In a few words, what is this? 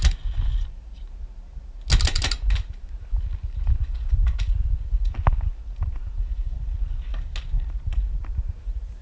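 paintball marker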